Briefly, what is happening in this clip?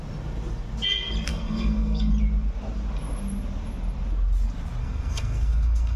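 A steady low rumble with a droning hum runs underneath.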